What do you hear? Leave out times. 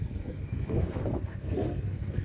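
Ford F-150's 5.0 V8 idling at the drag strip starting line.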